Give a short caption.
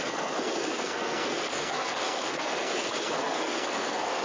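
Amtrak passenger train passing close by at speed, steel wheels running on the rails.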